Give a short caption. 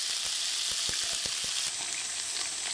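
Frying sizzle from a black frying pan set over a charcoal fire, a steady hiss with scattered crackles and pops.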